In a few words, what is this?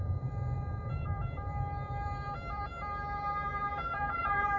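siren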